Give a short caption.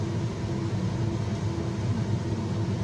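Stir-fry of pork and celery sizzling in a metal wok over a steady hum.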